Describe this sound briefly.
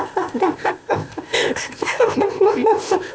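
Two men laughing hard in quick repeated 'ha-ha' bursts.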